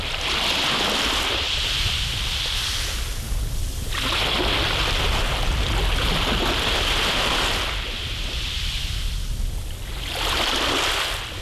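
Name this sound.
sea waves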